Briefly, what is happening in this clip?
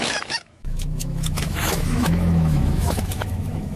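A car's tyre rolling slowly over objects and crushing them, with the car's engine humming low and steady under scattered crackles and pops as things give way. Several short takes are cut one after another.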